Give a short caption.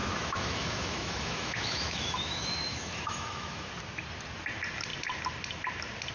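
Steady rain falling.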